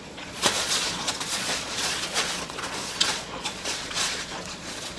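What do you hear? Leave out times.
Close-miked chewing and mouth sounds from eating a seafood boil.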